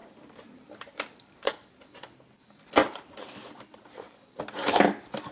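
Cardboard box being opened by hand: a string of light taps and clicks, with louder scraping rustles of cardboard about two and a half and four and a half seconds in.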